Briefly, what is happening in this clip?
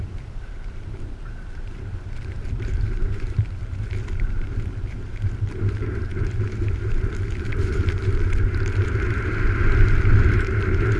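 Wind rushing over the microphone and skis hissing over snow on a downhill run, growing louder as the skier picks up speed.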